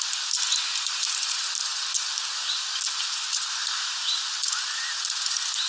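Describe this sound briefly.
Irregular sharp clicks and cracks of European greenfinches and a common chaffinch husking black sunflower seeds on a feeder tray, with a few faint short high chirps.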